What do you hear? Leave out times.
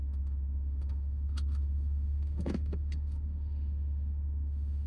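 A vehicle driving at a steady pace, its steady low rumble unchanging in pitch.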